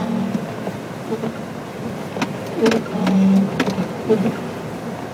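Car engine running and labouring as the car climbs a snow-covered driveway, heard from inside the cabin, its drone swelling in surges. Several sharp knocks and bumps sound over it.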